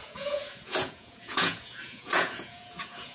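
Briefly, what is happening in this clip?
Kitchen knife peeling a carrot over the sink.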